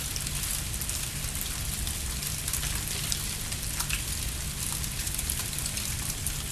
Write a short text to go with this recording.
late night in February, a light ice rain begins, (Sony PCM D50, DPA4060)